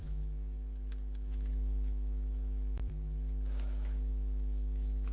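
Steady electrical mains hum on the recording, with a few scattered computer keyboard clicks as code is typed and selected.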